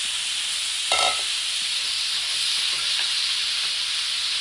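Raw ground beef sizzling as it hits a hot pot and is stirred and broken up with a spatula, with one sharp clank about a second in.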